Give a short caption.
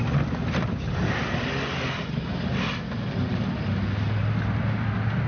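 Off-road 4x4 engines running hard under load as the vehicles drive through deep mud.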